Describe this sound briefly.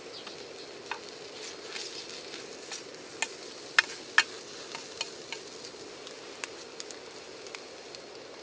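Beaten egg sizzling in a rectangular tamagoyaki pan, with cooking chopsticks clicking against the pan as the omelette is stirred and folded.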